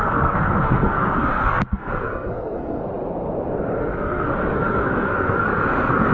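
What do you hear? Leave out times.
Rushing, churning water of a wild-river water ride, heard close up at water level, with wind-like buffeting on the microphone.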